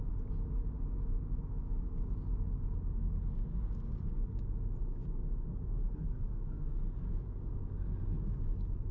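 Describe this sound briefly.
In-cabin noise of a Mk7 Volkswagen Golf R on the move: a steady low rumble of its 2.0-litre turbocharged four-cylinder engine and tyres on the road.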